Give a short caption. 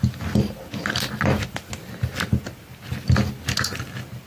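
Irregular clicks and knocks of a metal connector clamp tool being handled on a workbench.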